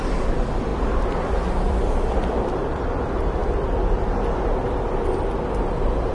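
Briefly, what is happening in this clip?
Steady city traffic noise: cars running along a multi-lane road, a continuous low rumble with no single vehicle standing out.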